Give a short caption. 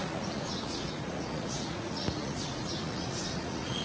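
Birds chirping repeatedly in short high calls over a steady rush of gusty wind.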